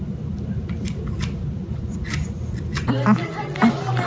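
A few faint, crisp clicks spaced irregularly over a low background, then a person's voice starting about three seconds in.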